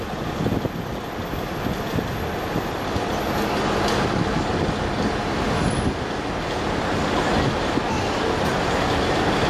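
NABI 40-SFW transit bus idling at a stop with the door open, a steady engine rumble mixed with street traffic noise.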